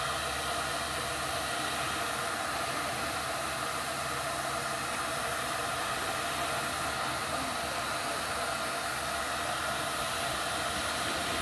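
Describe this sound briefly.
Compressed air rushing steadily through a hose into a rubber ship-launching airbag, a continuous hiss with a low engine hum underneath.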